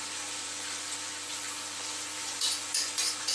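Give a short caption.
Metal spoon and fork clicking against a plastic plate while cutting up and picking up food.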